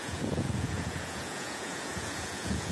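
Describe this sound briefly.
Floodwater of a swollen river rushing, mixed with wind buffeting the microphone.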